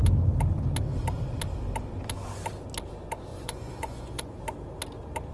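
Car's turn-signal indicator ticking steadily, about three clicks a second, over low road and engine rumble that fades as the car slows.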